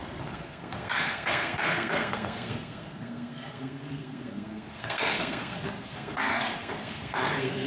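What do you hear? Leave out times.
Table tennis ball clicking off rackets and the table during doubles rallies.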